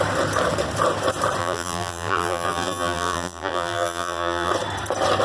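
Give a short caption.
Wooden spatula scraping and knocking against a metal pot while stirring thick jaggery syrup that has begun to froth, with irregular scrapes and small clicks throughout.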